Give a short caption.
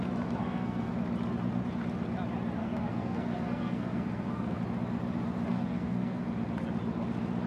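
A steady low machinery hum from the moored warship, with a crowd chattering over it.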